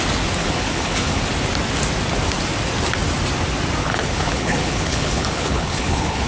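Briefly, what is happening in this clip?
Outdoor forest ambience.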